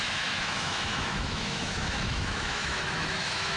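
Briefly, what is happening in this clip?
Airbus A350's Rolls-Royce Trent XWB turbofans spooling up for take-off.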